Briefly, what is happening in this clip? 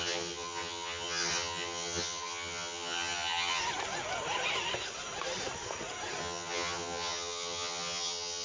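Electric motors and gear trains of radio-controlled scale off-road trucks whining in repeated stops and starts as they crawl over rocks and roots.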